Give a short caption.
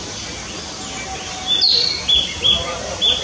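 Male narcissus flycatcher singing.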